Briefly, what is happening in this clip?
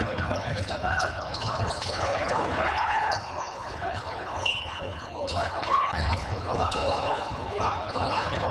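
A basketball dribbled on a hardwood court, with short bounces, under many young voices calling and shouting over one another, all echoing in a large sports hall.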